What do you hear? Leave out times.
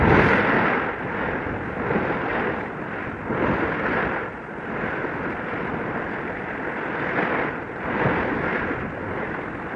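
Wind buffeting the microphone in repeated gusts over a steady wash of sea noise.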